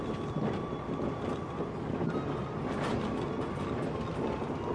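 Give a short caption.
Cabin noise of a vehicle driving slowly over a rough dirt track: steady engine and road noise, with the body knocking and rattling over bumps several times.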